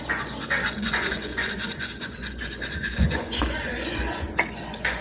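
Manual toothbrush scrubbing teeth: fast, scratchy back-and-forth brushing strokes, which stop about three and a half seconds in.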